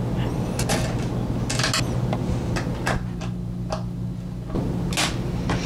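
A handful of scattered light clicks and knocks from hands working on a 3D printer's frame and bed while fitting screws, over a faint steady hum.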